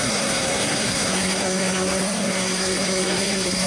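CNC vertical milling machine running, its end mill cutting a metal block for a brake-caliper bracket. It gives a steady hum with a constant cutting hiss.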